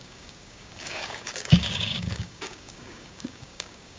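Handling noise: a shiny bookmark sheet rustling and crinkling and a small plastic figurine being turned in the hands, starting about a second in, with one soft knock near the middle and a few light clicks after.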